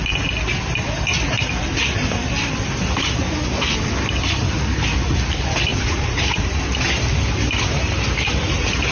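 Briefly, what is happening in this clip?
Footsteps of several people in shoes walking on a wooden plank boardwalk.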